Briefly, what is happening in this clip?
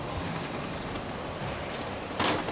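Car assembly line ambience: a steady mechanical background noise with scattered metallic clicks and clanks of parts and tools being handled.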